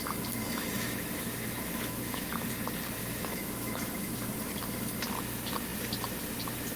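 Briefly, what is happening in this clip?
A tabby-and-white domestic cat eating soft wet food from a clear bowl, with many small wet clicks and smacks of chewing and lapping, over a steady low background hum. The cat has just had teeth extracted.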